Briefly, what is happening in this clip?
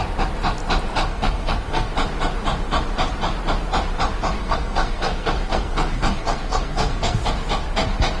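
McCloud River Railroad No. 18, a 1914 Baldwin 2-8-2 steam locomotive, working as it approaches. Its stack exhaust chuffs in a quick, even rhythm over a steady steam hiss.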